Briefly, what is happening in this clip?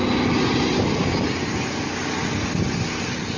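A vehicle engine running steadily as it descends a mountain road, mixed with road and wind noise.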